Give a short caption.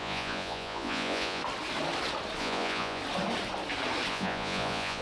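Footsteps wading through ankle-deep floodwater, splashing and sloshing with each step.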